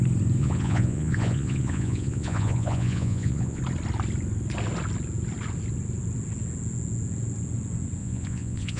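A small motor running with a steady low hum and a thin high whine above it, with scattered light clicks and squelches from wet mud.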